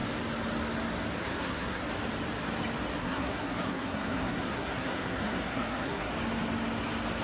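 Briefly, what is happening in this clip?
Steady ambient rumble and hiss of a large railway station hall, with a low hum that fades in and out.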